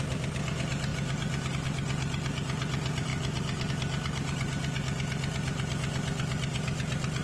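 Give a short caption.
2000 Ford Explorer's engine idling steadily, heard up close under the open hood, with the air conditioning switched on at full cool during an AC refrigerant recharge.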